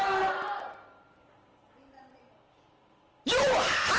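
A loud, held shout of voices, fading out about a second in. After a lull, a loud shouting voice starts abruptly near the end.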